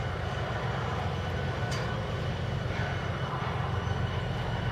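Steady low engine drone, as from a moored fishing boat's engine or generator running at the quay, with a faint high whine over it and a brief click about two seconds in.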